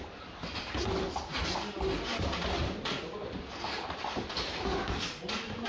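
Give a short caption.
Boxing gloves landing in a close-range sparring exchange: quick, irregular thuds of punches on gloves, arms and body, mixed with the boxers' sharp breaths as they punch.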